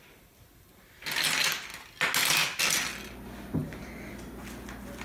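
Loose plastic Lego bricks clattering and rattling as they are rummaged through, in three quick bursts, followed by a single click a second later.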